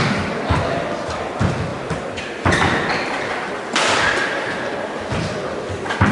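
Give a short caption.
Badminton rally.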